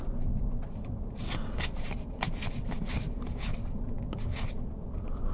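Baseball trading cards being flipped through one by one from a freshly opened pack, card sliding against card in a run of short, faint, irregular flicks.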